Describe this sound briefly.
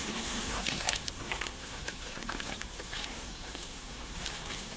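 Outdoor ambience with a steady low rumble and scattered small clicks and taps, as of tackle being handled.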